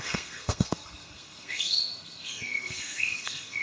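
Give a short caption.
Small birds chirping, short rising-and-falling calls repeated several times.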